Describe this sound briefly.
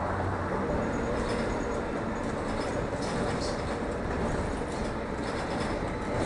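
Inside a moving trolleybus: the steady running noise of the electric drive, tyres and body.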